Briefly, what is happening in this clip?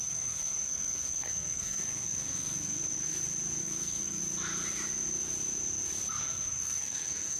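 Steady high-pitched drone of insects in tropical forest, a single unbroken tone.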